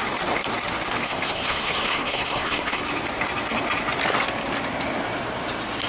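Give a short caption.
A brush scrubbing the copper side of a stereo's circuit board in quick scratchy strokes, to clean it and show any broken tracks.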